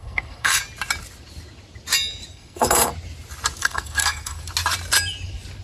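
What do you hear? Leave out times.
Stainless steel wood-burning camp stove parts and metal cups clinking and knocking against each other and the wooden tabletop as they are unpacked and set up: a scattering of separate clinks.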